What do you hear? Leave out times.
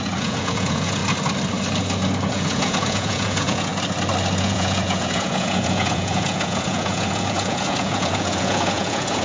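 Kubota rice combine harvester's diesel engine and cutting machinery running steadily as it harvests standing rice, a low pulsing hum under a wash of machine noise.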